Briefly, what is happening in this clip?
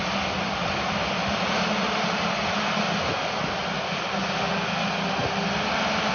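Sany SY335C hydraulic excavator's diesel engine running steadily with a constant low hum as the boom and arm are worked.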